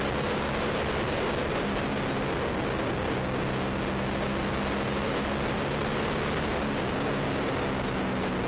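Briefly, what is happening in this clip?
Motorcycle engine running at a steady cruise, heard loud from on the bike, its pitch drifting slightly down and up a few times, with wind rushing over the microphone.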